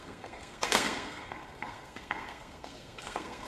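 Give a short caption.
Two dogs chewing and tearing at a whole raw turkey: irregular wet smacks, crunches and clicks.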